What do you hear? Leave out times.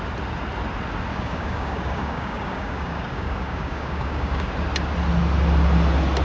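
Road noise from inside a moving car.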